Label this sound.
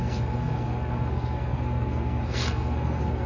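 hand tools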